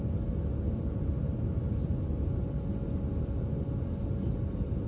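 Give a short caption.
Steady jet airliner cabin noise on descent, heard inside the cabin: a low rumble of engines and airflow with a faint steady hum above it.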